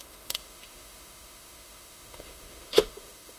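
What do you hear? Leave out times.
A screwdriver and screws clicking and tapping against a GMC Denali headlight housing as the housing is screwed back together. There are a few scattered sharp clicks.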